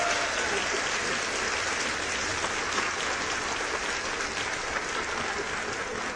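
A crowd applauding, a steady wash of clapping that eases a little near the end.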